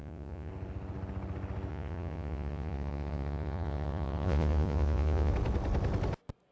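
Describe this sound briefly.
Opening of a film trailer's soundtrack played over loudspeakers: a fast, rhythmic low thudding with a steady hum.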